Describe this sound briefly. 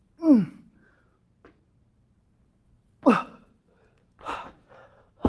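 A man's strained effort grunts during dumbbell shoulder presses.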